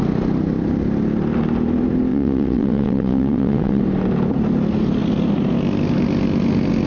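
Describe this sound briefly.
Racing go-kart's engine heard on board at full race pace, its pitch rising under acceleration and dropping back several times through the corners.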